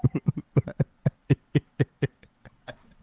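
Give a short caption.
A sample on a software sampler retriggering in a rapid stutter.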